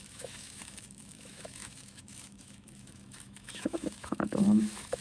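Paper yarn crinkling and rustling as it is worked with a crochet hook, faint at first, with a short spell of louder rustling and clicks about four seconds in.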